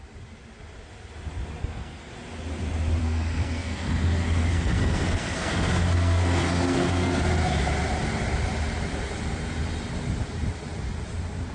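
SA103-series diesel multiple unit passing close by: its diesel engine drone and the rush of its wheels on the rails build to a peak about five and a half seconds in, then fade as it pulls away.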